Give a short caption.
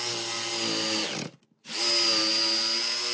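Electric power tools running on wood, the motor pitch dipping and recovering as they work under load.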